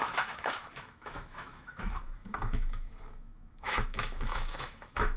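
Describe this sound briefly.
Trading-card packaging being handled: plastic wrappers crinkling and rustling in irregular bursts, with light clicks and taps.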